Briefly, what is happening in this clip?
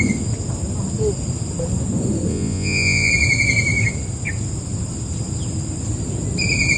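Steady high-pitched insect drone, faint overall.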